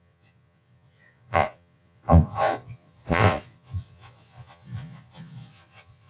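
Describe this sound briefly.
Scattered knocks and scrapes of hands and a utensil working gnocchi dough on a floured counter.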